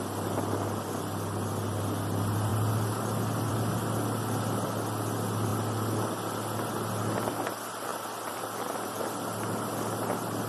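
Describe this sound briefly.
Airboat engine and its big air propeller running steadily with a low drone and a rush of air.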